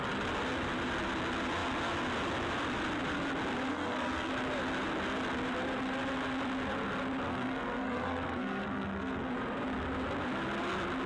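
Stunt cars racing on a show set, their engines loudly revving up and down.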